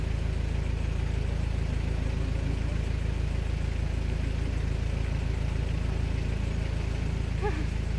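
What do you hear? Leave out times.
Vehicle engine idling steadily, heard from inside the cab.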